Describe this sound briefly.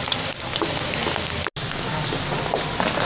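Frogs deep-frying in hot oil in a wok.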